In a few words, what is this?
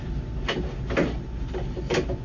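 door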